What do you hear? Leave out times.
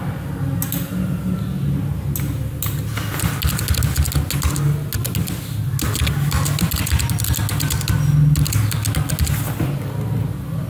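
Typing on a computer keyboard.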